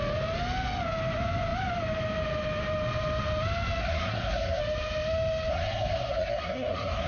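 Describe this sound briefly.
FPV racing quadcopter's electric motors whining, the pitch rising and falling constantly with the throttle.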